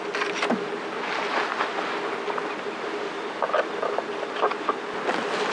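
Rustling and crackling of dry fallen leaves and clothing as a person handles a pole lashing and moves about, ending in footsteps through leaf litter. A faint steady hum runs underneath.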